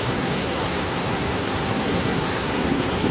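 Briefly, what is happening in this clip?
A steady, loud rushing noise with no distinct events.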